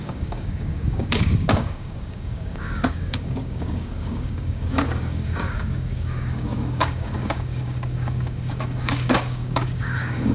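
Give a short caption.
Skateboard wheels rolling over paving tiles.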